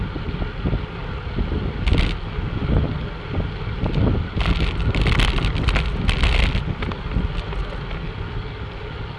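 Wind buffeting the microphone and tyre and road noise from a racing bicycle riding inside a tight bunch of road cyclists, a steady rushing rumble. Several short, louder hissy bursts stand out around the middle.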